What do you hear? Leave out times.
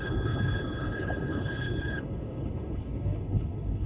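Road rumble of a moving car heard from inside.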